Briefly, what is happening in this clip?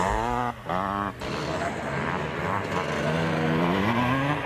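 Vintage twinshock motocross bike engine revving as the rider accelerates and shifts gear, its pitch climbing in repeated rising sweeps.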